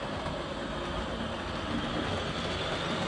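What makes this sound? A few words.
model train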